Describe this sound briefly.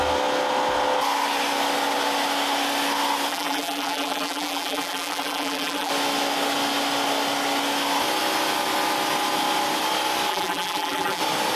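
Vacuum cleaner motor running steadily with a whining hum.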